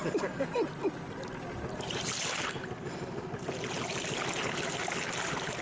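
River water rushing and splashing along the side of a moving boat, with a brief louder hiss of spray about two seconds in, settling into a steady hiss of water.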